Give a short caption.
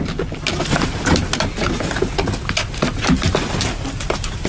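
Chickens in a coop.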